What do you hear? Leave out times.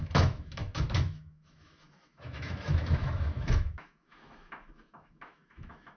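Wooden kitchen base cabinets being worked on and shifted into place.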